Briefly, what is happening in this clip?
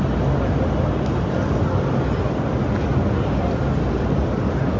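Busy city street ambience: many passers-by talking over a steady low rumble of traffic.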